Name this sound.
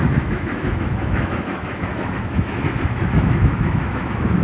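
train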